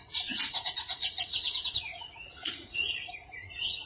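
A bird singing a rapid trill of high chirps, about nine a second, from about half a second in for about a second and a half, with fainter chirps after it. A single sharp click comes a little before the end, as the multitool's can-opener blade is opened.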